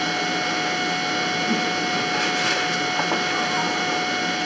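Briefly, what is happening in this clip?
Steady hum and hiss with a constant thin whine. There are a few light clicks.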